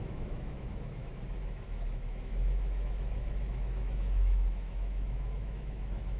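Heavy truck's engine rumbling, heard from inside the cab as the truck drives; a deep, steady rumble that swells louder about two and four seconds in.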